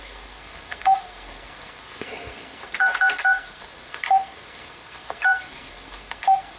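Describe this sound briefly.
Panasonic KX-NT553 IP phone keypad beeping under key presses: about eleven short two-note key tones with faint button clicks, irregularly spaced and some in quick runs of three, as letters are typed in by pressing the number keys repeatedly.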